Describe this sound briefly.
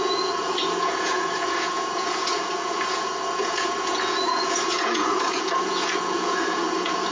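A steady hum with a faint high tone running through it, broken by a few scattered knocks and clicks.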